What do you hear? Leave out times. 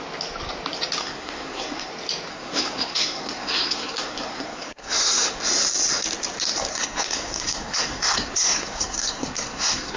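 Close-up eating sounds from cooked prawns and spiny lobster: shells cracking and being peeled by hand, with sucking and chewing, heard as a continuous run of sharp clicks and crunches.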